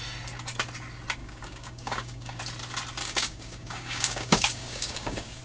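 Scattered clicks, knocks and light rustling of parts and packaging being handled while searching for a replacement LED driver, with two louder knocks, one near the start and one about four and a half seconds in. A steady low hum runs underneath.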